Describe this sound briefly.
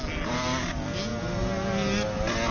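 Two-stroke Yamaha YZ125X dirt bike engine ridden hard, its pitch rising and falling over and over as the throttle is opened and chopped, with brief drops between pulls.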